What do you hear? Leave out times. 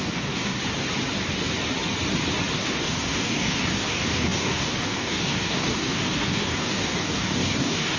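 Shallow rocky stream running over small rapids: a steady, unbroken rushing of water.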